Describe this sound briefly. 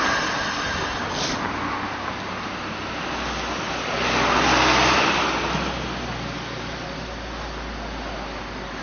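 Road traffic.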